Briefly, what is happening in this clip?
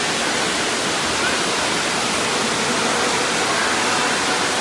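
Steady rush of water streaming around a bowl waterslide and pouring down its central drain.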